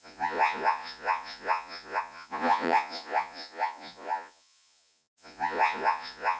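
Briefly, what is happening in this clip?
Zebras calling.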